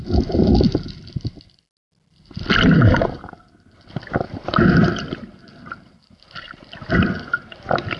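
Rhythmic pulses of rushing, churning water heard underwater, about one every two seconds: a freediver's fin strokes as he swims with a speared grouper.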